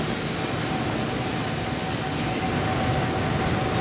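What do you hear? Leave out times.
Train of 24-series sleeper coaches rolling slowly past, its wheels and bogies running with a continuous rumble.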